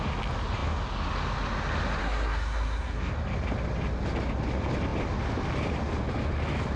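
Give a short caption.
Steady, loud wind buffeting on the microphone over the low rumble of a moving vehicle, with a faint steady whine.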